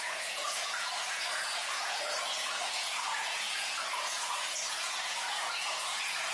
In the Saint-Georges d'Hurtières underground mine, water is quietly flowing.